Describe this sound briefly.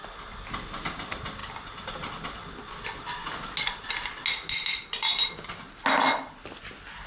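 A metal spoon clinks and scrapes against a glass bowl and a metal sieve as dry baking ingredients are scooped out and sifted. Scattered clinks give way to a quick run of clinks.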